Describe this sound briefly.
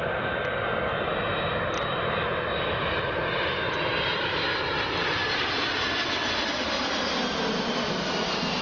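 Boeing 767 on landing approach flying low overhead: its two turbofan engines make a loud, steady jet roar.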